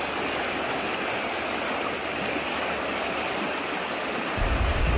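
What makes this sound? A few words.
river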